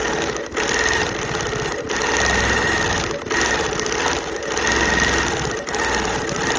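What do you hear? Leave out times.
Longarm quilting machine stitching steadily through the quilt layers.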